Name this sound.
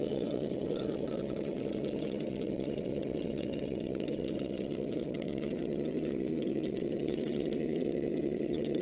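RC crawler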